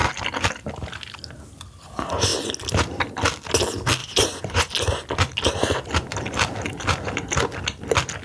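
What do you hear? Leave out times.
Close-miked eating sounds from a meal of oysters and oyster cold soup.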